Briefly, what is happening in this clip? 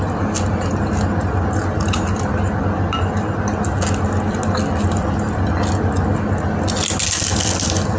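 A person chewing and taking crunchy bites of dried fish.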